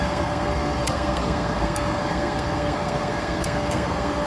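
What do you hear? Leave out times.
CNC cutting machine running through a cut: a steady hum with a constant mid-pitched tone, and sharp clicks at irregular moments, about eight in all.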